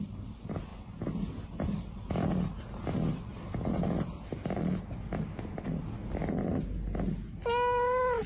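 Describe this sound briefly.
A kitten meowing.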